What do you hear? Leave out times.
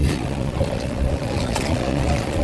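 Steady low rumble of running motor-vehicle engines.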